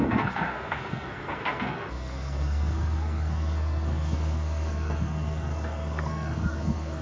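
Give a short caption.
Outdoor sound at a construction site.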